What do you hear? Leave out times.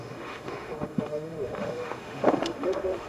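Indistinct voices of people talking.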